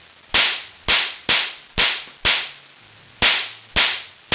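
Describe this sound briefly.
Modified spark plug (resistor removed, a washer in place of the screen) firing as a plasma spark, driven by a 330 µF capacitor charged to about 220–300 V.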